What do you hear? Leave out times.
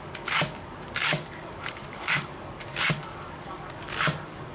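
Cleaver chopping garlic chives on a round wooden chopping block.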